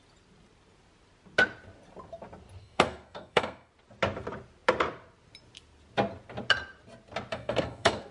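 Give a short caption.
Glass bottles being set down and shifted in a clear plastic refrigerator drawer.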